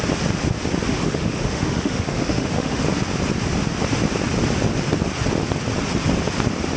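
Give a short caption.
Wind buffeting the microphone of a car driving along a highway, with road noise underneath: a steady, loud, low rumble with no breaks.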